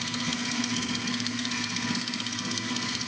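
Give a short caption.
Small bench milling machine running with an end mill in the spindle, a steady motor drone and whine.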